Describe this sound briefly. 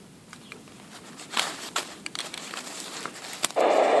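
Small plastic clicks and rustles of cables and a cigarette-lighter plug being handled.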